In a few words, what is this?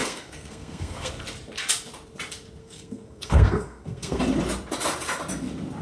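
handling noise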